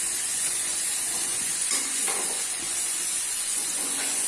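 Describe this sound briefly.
Potato-and-pea balls deep-frying in a kadai of oil, a steady sizzle.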